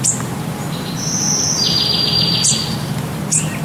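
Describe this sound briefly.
Small birds chirping: sharp high chirps and short twittering phrases.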